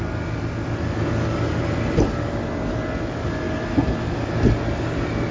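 Rooftop air-conditioning condensing units running: a steady low drone with a faint steady whine over it, and a few short knocks.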